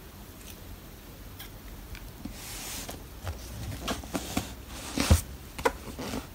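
Hands handling a cardboard shipping box: scattered soft taps and brushing on the cardboard, with a louder knock about five seconds in.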